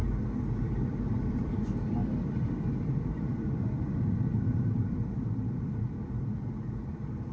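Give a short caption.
Cabin noise inside a Southwest Boeing 737 on the ground before takeoff.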